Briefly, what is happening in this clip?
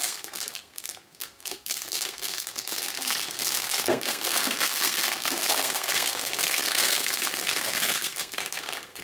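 Clear cellophane wrapping crinkling and crackling as it is handled and pulled off a hard plastic watch case, in quick irregular bursts with a few short pauses.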